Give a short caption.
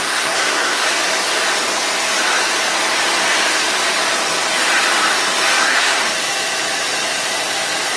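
Several quick squirts of a trigger spray bottle.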